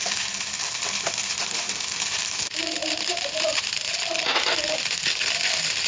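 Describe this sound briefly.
Egg fried rice sizzling in a nonstick frying pan while a wooden spatula stirs and scrapes through it, with many light scraping clicks over a steady hiss.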